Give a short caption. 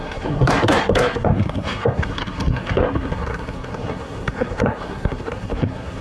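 Pneumatic nail gun firing nails and staples into OSB and wood: a dozen or more sharp shots, often in quick runs of two or three.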